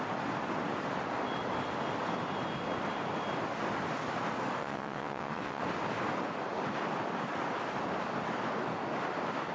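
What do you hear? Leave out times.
Steady rush of wind and road noise from a motorcycle riding at speed on a highway, with wind blowing across the microphone.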